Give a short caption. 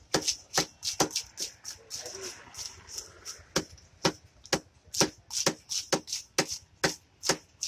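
A cleaver striking and scraping fish on a wooden log chopping block as the fish are scaled and cut.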